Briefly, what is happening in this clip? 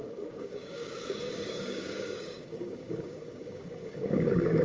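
Scuba diver breathing through a regulator underwater: a high hiss on each inhale.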